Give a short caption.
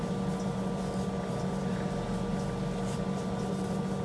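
Steady low hum of room background noise, with a few faint, light ticks scattered through it.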